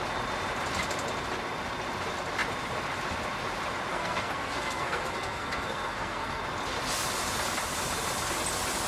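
Cab interior noise of a container truck on the move: steady diesel engine and road rumble, with small clicks and rattles from the cab. A brighter hiss comes in about six and a half seconds in.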